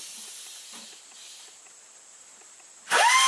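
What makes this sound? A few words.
angle grinder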